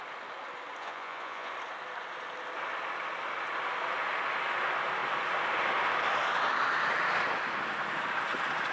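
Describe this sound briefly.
Heavy Iveco crane truck pulling a low-loader trailer drives off.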